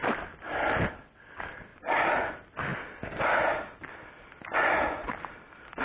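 A man breathing hard through an open mouth, about five heavy breaths, one every second and a quarter or so. He is out of breath from the exertion of hiking up a steep hill.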